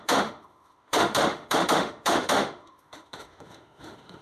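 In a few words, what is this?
gunshots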